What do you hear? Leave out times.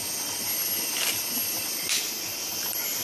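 Steady high-pitched drone of forest insects.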